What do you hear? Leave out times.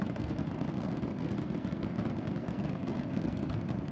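Aerial fireworks and firecrackers going off in a dense, continuous barrage: many overlapping bangs and crackles with no pause between them.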